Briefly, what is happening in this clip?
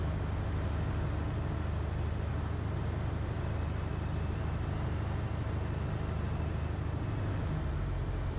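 Jodel single-engine light aircraft's piston engine and propeller running steadily, heard from inside the cockpit.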